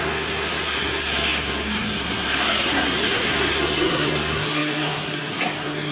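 Steady hum of an idling engine with a low, even pitch. Near the end comes a single sharp click of a tuft of hair being pulled taut and cracked at the scalp.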